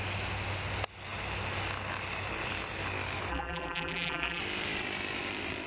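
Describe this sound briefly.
Twin engines and propellers of a Top Flite C-47 radio-control model plane buzzing steadily in flight overhead.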